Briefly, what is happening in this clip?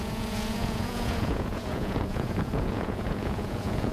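DJI Phantom quadcopter's propellers and motors humming, the pitch wavering and the hum fading in and out as the drone manoeuvres, under a constant rush of air over the drone-mounted camera's microphone.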